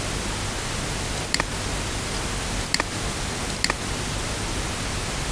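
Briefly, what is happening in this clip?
Three sharp computer mouse clicks.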